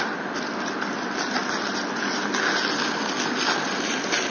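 Plastic packaging rustling and crinkling in short clicks as small parts and a bagged cable are handled in a foam-lined case, over a steady background hiss.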